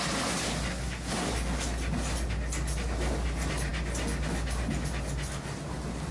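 A dog panting quickly and steadily, in short rapid breaths, over a low steady hum.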